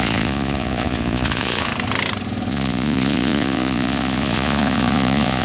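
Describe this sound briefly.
Quad bike (ATV) engine running on a rough dirt trail, revving up and easing off again several times.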